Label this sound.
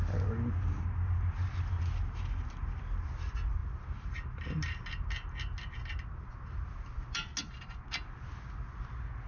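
brake caliper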